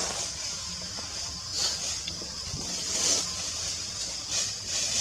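High-pitched insect chorus in forest, swelling and fading about once a second, with faint rustles.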